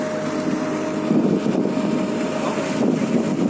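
Fishing boat engine running steadily at sea, with one constant tone over the drone, mixed with rough waves splashing against the hull and gusting wind buffeting the microphone.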